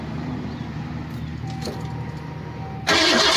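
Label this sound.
car exhaust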